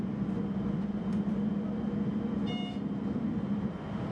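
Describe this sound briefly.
Hokuetsu Express HK100 electric train running, heard from the driver's cab.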